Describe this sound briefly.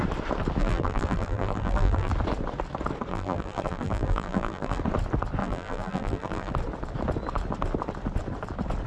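A horse's hooves clip-clopping on asphalt in a quick, even rhythm as it is ridden along a paved road, heard from the saddle.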